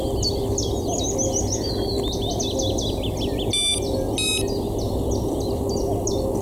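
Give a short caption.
Small birds singing busily in the reeds, fast repeated high chirps with hardly a pause, over a steady low hum.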